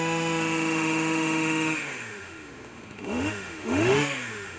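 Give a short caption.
Yanmar backpack brush cutter's small petrol engine revved by hand.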